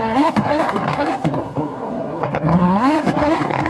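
A car engine is revved in short repeated blips, about three in a few seconds, its pitch climbing sharply and falling back each time. The exhaust gives off sharp pops and cracks between the revs.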